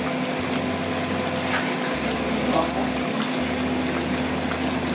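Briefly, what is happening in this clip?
Chicken biryani masala gravy with tomatoes and green chillies simmering in a wok on a gas stove: a steady bubbling sizzle with small crackles, over a steady hum.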